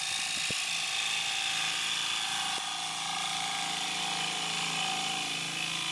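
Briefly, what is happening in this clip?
Wood lathe spinning a cherry bowl while a tool is held against its rim.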